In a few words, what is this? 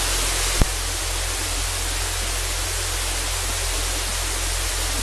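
static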